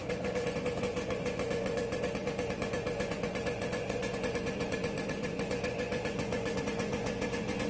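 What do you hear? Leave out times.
Two-stroke 100 cc motorcycle engine running at a steady idle, heard at its exhaust outlet.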